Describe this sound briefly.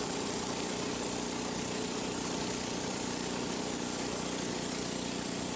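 Motorboat engine running steadily under way, with a hiss of water and wind.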